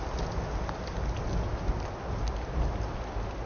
recorded on one of the paths in Morasko forest. Church bells coming form Suchy Las town, a truck climbing forest road made of concrete slabs, rumbling with its iron container, gusts of wind bring down a shower of branches and acorns. (roland r-07 internal mics)
Suchy Las, Poland